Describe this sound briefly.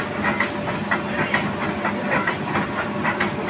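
A Nilgiri Mountain Railway steam locomotive hissing steadily as steam escapes around its cylinders and running gear. A rapid crackling sputter runs over the hiss, with a faint steady tone under it.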